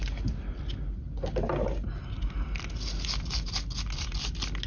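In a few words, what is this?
toothbrush scrubbing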